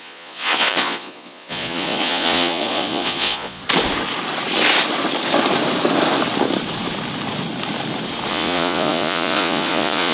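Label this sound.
snowboard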